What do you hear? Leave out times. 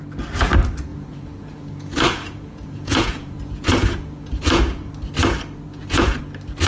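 Kitchen knife chopping vegetables on a plastic cutting board: carrot, and later a Japanese long green onion.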